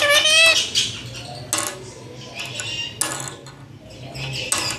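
Indian ringneck parakeet talking in a high, warbling voice for about a second at the start, then quieter chatter with a few sharp clicks and taps.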